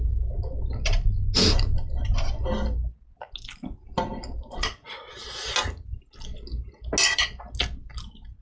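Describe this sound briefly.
Eating sounds of instant noodles from a large metal pan: chopsticks clicking and scraping against the pan, with breaths and brief mouth sounds. These come as scattered short clicks and bursts.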